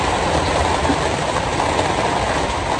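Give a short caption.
Steady road and tyre noise of a car driving on a wet road, heard from inside the cabin.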